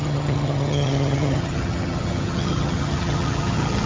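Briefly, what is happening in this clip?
Jeep Grand Cherokee ZJ driving slowly up the driveway. Its engine hum grows steadily louder as it approaches and pulls up close.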